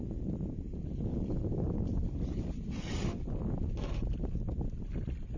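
Wet fishing net being hauled over a boat's side, water splashing and streaming off it, under heavy wind rumble on the microphone. Two louder splashes come about two and a half and three and a half seconds in.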